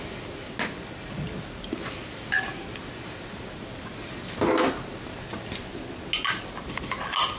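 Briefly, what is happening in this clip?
Scattered small clicks and taps of tableware and a condiment jar being handled: chopsticks, a plastic spoon in a glass bowl and a jar of hot mustard.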